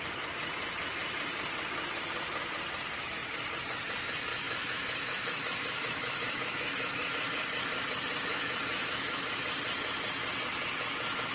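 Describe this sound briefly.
Ford 5.4L three-valve Triton V8 idling hot, running steadily with the knock of a faulty cam phaser, a fault most common on the right-hand bank. Heard from underneath near the transmission, where the knock carries down the pipe toward the torque converter.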